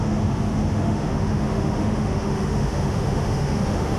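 Perkins 2500 Series diesel engine of a 550 kVA generator set running steadily, a constant low hum.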